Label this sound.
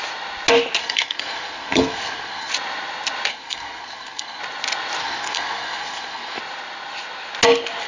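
axe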